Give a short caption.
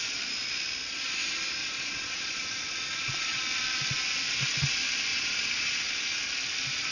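Electric 450-size RC scale helicopter (RotorScale MD 500) in flight: the high-pitched whine of its motor and rotors, its pitch slowly rising and falling, swelling louder as it passes closer.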